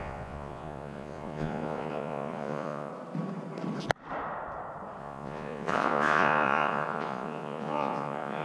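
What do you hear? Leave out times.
Occasional sharp knocks of a cricket ball struck with a bat and hitting the floor and nets.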